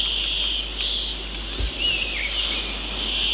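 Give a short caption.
Small birds chirping and twittering continuously, a dense run of short high calls and quick sliding notes.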